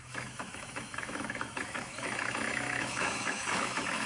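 Cordless drill running with its bit pressed against the car's steel firewall. It chatters with many sharp clicks at first, then settles into a steadier motor whine that rises in pitch in the second half, as it starts to bite into the sheet metal.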